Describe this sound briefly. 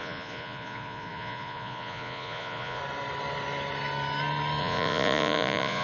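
Homemade RC airboat's brushless electric motor and air propeller running, a steady buzzing hum.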